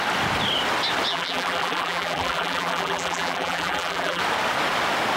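Steady rushing outdoor noise of wind and choppy water, with a small bird giving short high chirps, several in the first second and a half and two thin higher peeps about three seconds in.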